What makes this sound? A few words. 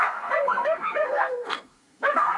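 dog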